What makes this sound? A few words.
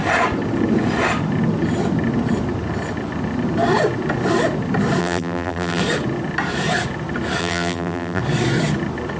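file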